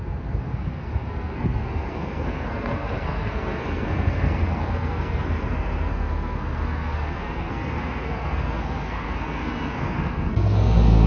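Steady city street traffic noise from cars driving by. Near the end it turns suddenly louder, with a low rumble as a car passes close.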